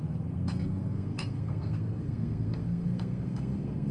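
Spoons, bowls and food containers clinking a handful of times as people eat at a table, over a steady low background hum.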